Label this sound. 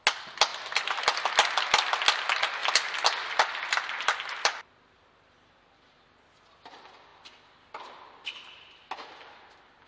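tennis ball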